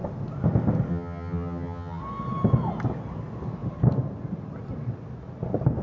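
Aerial firework shells bursting, a series of sharp booms with a rolling rumble after each, coming every second or two. The loudest are about two and a half, three and a half and five and a half seconds in.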